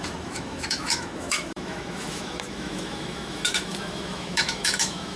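Metal hand tools clinking and knocking, about eight short sharp clinks at irregular intervals, over a low steady hum.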